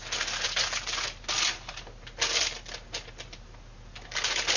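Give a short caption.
Clear plastic bags crinkling and rustling while plastic Gunpla kit runners clack against each other as bagged runners are shuffled through and one is lifted out.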